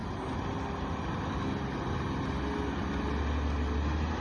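Caterpillar 980M wheel loader's diesel engine running with a steady low drone.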